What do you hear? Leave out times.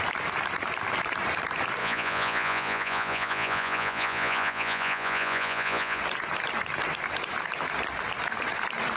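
Theatre audience applauding steadily, a dense crackle of many hands clapping at the curtain call.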